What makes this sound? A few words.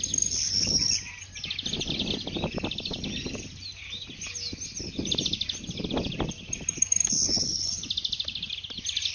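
hoe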